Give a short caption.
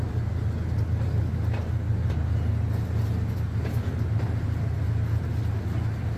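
Amusement-park ride train running steadily through a covered wooden tunnel: a constant low rumble, with a few faint clicks now and then.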